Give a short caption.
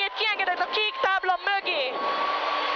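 A co-driver's voice calling rally pace notes in Hungarian almost without pause, heard through the helmet intercom over the car's engine and road noise.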